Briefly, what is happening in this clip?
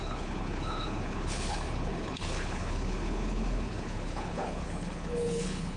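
Mack MR garbage truck's diesel engine running steadily while the truck manoeuvres.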